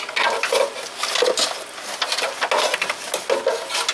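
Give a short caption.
Irregular clinks and knocks of metal hand tools and parts being handled during engine repair work, in scattered clusters with quieter gaps between.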